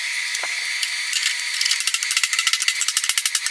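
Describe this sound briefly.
Electric arc welder tack welding a steel patch plate onto a mower deck: a steady crackling buzz with a high whine.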